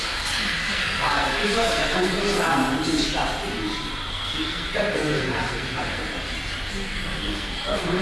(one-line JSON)
{"title": "大鵬新城, North Dist., Hsinchu City - In the community hall", "date": "2017-10-19 14:45:00", "description": "In the community hall, Many elderly people chatting, Young from all over China, Various languages and accents, Binaural recordings, Sony PCM D100+ Soundman OKM II", "latitude": "24.80", "longitude": "120.95", "altitude": "19", "timezone": "Asia/Taipei"}